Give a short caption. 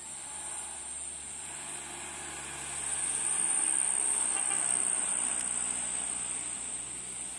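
Heavy diesel buses and a truck driving past, engines working under load and growing louder as they approach.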